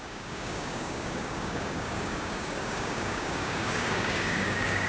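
Ocean surf: a steady rushing wash of waves that slowly swells. Near the end a low hum and a faint steady high tone come in under it.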